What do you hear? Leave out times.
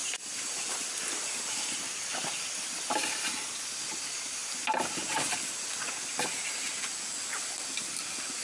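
Small wood fire crackling in a clay stove under green bamboo poles that are heating and smoking over the flames.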